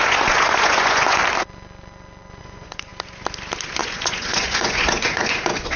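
Audience applauding. A dense round of clapping cuts off abruptly about a second in, then a thinner round of separate hand claps picks up again.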